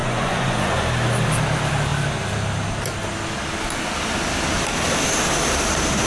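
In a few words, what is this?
traffic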